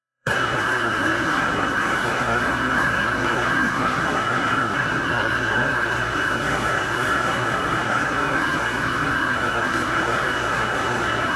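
LG 6,000 BTU air conditioner with its compressor running: a steady hum with a constant high-pitched whine over it.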